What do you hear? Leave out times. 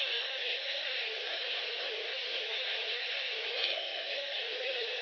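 Steady static hiss from a railcam's audio feed.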